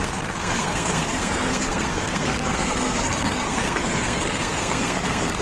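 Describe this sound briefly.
Express train running at speed, heard from the side of a coach: a steady, loud rush of wind and rumble of wheels on rail.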